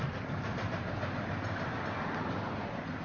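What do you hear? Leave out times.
Melbourne tram running on its rails.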